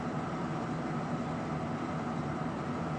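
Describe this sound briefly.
Met One CNC-1104 condensation nucleus counter running while it counts: a steady mechanical hum carrying several steady tones.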